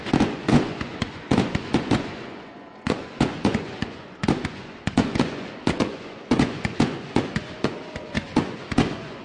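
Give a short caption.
Aerial fireworks shells launching and bursting in a rapid, continuous barrage.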